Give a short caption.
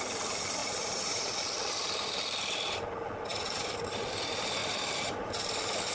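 Hand turning tool cutting a spinning wooden blank on a lathe: a continuous scraping rasp as shavings come off, broken by many brief gaps.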